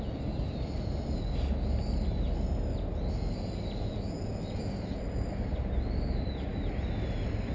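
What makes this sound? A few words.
bird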